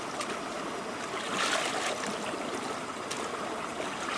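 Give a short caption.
Shallow river running over rocks.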